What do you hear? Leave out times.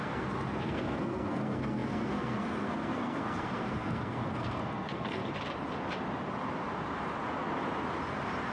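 Steady rumble of distant road traffic.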